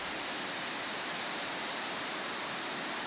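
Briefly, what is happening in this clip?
Water pouring down a concrete reservoir spillway and churning into the stream below, a steady rushing noise.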